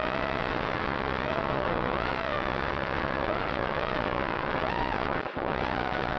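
Racing quadcopter's four Emax RS2205 2600KV brushless motors spinning GemFan 5050 tri-blade props, whining and rising and falling in pitch with the throttle, heard from the onboard camera. The sound drops out briefly about five and a half seconds in.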